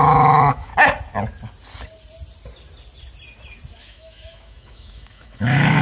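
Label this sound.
dog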